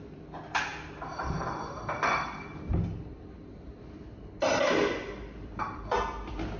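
Dishes and metal cookware being handled: a few separate clanks, each with a short metallic ring, the loudest about four and a half seconds in.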